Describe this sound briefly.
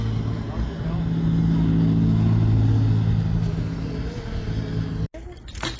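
Steady hum of a camera drone's motors and propellers, its pitch shifting in steps as it flies.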